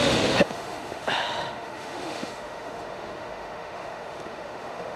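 River water flowing steadily. A short rush of noise ending in a sharp knock comes at the start, and a second brief rush about a second in.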